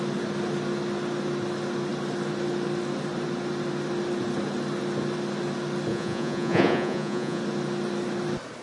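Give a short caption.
A machine motor running steadily at one pitch.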